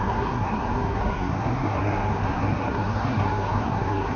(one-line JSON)
{"title": "R. Actriz Palmira Bastos, Lisboa, Portugal - Spring will arrive, early bird activity", "date": "2021-02-16 05:01:00", "description": "Early morning sounds before sunrise, mainly birds\nSome machine noise also", "latitude": "38.75", "longitude": "-9.11", "altitude": "65", "timezone": "Europe/Lisbon"}